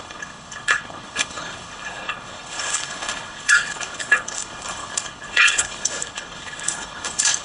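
Sharp metallic clicks and clinks of lockwire pliers and steel lock wire against the bolts of a two-piece brake rotor as the wire is gripped and twisted, several separate clinks with brief ringing, the loudest about five seconds in.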